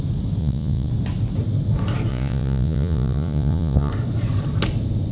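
Steady low rumble of room background noise, with a few faint clicks as the motor cable and its plastic connector are handled, and one sharp click about three and a half seconds in.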